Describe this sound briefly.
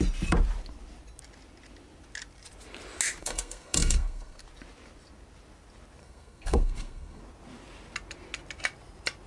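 Metal clicks, clinks and knocks as a mortise lock case is handled and its cover plate fitted and pressed on over the lock's return spring.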